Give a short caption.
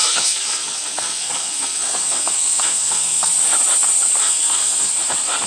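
A loud chorus of cicadas, a dense shrill buzz that shifts in texture.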